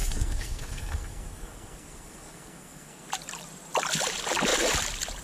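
Creek water splashing as a hooked brown trout is played close in, with a short burst of splashing about four seconds in and a single sharp click a little before it.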